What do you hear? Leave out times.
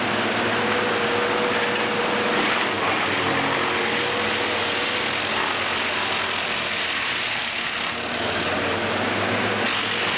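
Conehead wood chipper running under load, chipping logs and blowing the chips into a trailer: a loud, steady rush of engine and chipping noise over a low engine hum, with a thin whine that comes and goes.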